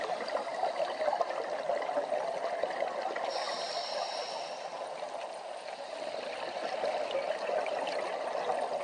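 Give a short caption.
Underwater sound on a coral reef.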